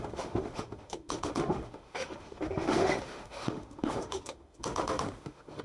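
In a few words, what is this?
electric motor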